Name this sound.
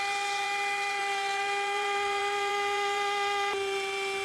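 vacuum cleaner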